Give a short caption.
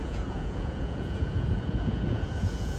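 JR East E217 series electric commuter train pulling away from the platform and gathering speed.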